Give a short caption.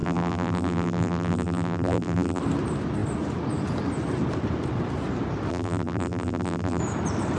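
Shallow river flowing steadily over a stony bed.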